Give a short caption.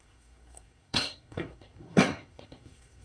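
Hard plastic clacking and knocking, about seven separate sharp hits with quiet between, as a Honda Grom's removed plastic rear tail assembly with its turn signals is handled and set down on a workbench.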